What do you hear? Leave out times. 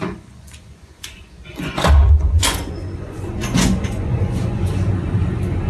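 A small access door is handled and opened.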